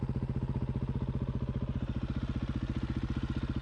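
450 dirt bike's single-cylinder four-stroke engine idling steadily with an even, rapid pulse.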